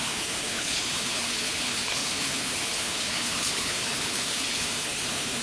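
Steady, even hiss with a single sharp click about three and a half seconds in.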